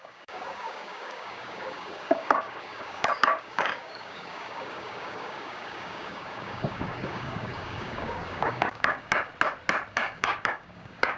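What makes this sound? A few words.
mallet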